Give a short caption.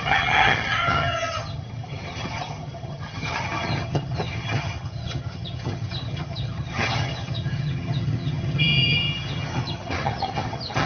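Birds calling.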